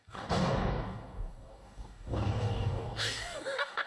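Loud, rough vocal noises from a man eating a piece of chocolate-mousse brioche, then a woman's high-pitched laughter near the end.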